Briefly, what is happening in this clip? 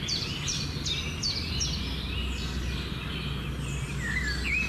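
Several birds chirping and singing, with bursts of quick, rapidly repeated trill notes, over a steady low background hum.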